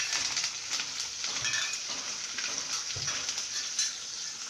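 Green chillies and curry leaves sizzling and crackling in hot oil with mustard and cumin seeds in a kadhai, loudest just as they go in, the first stage of a tadka. Utensils knock against the pan a few times.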